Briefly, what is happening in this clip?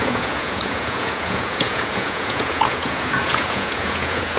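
Hands squeezing and kneading raw chicken pieces in a wet marinade: irregular squelching and squishing, with sharper wet smacks scattered throughout.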